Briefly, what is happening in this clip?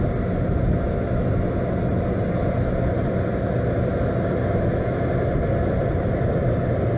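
Fendt 939 tractor engine running steadily as it hauls a chaser bin past at close range, with the Claas Lexion 670 TT combine harvester working close behind.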